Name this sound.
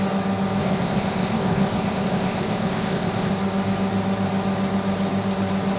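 spray gun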